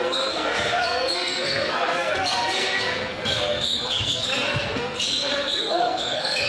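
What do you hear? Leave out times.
Basketball game sound in a large gym: the ball bouncing on the hardwood amid indistinct, echoing voices of players and spectators.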